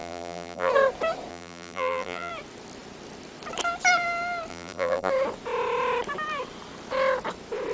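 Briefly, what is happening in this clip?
Domestic cats making short chirping meows: a quick run of brief calls with pauses between them, some bending up and down in pitch.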